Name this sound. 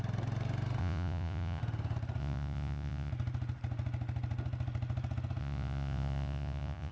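ATV engine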